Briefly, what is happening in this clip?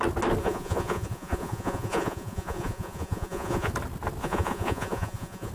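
Scattered knocks and clicks of fishing tackle handled on a bamboo platform as a fish is reeled in on a spinning rod.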